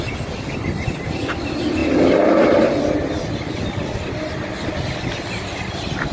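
An S197 Ford Mustang driving past: its engine and exhaust swell to a loud peak about two and a half seconds in, then fade away.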